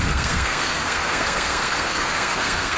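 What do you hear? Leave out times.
Steady rain falling on the yard, plants and roof.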